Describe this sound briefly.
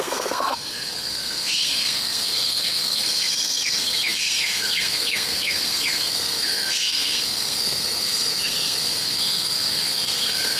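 Birds chirping and calling over a steady high-pitched insect drone.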